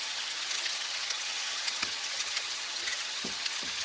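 Diced potatoes and sausage links sizzling steadily in a cast iron skillet, a constant hiss with small scattered pops and crackles.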